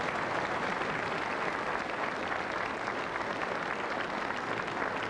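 Theatre audience applauding, a dense steady clatter of many hands clapping at an even level.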